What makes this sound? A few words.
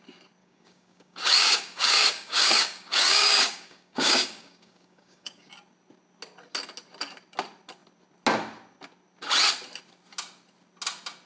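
drill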